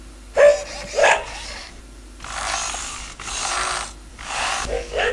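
i-Cybie robot dog sounding animal calls from its speaker: two short dog-like barks in the first second or so, then three longer breathy, hissing sounds, then two more short yelps near the end.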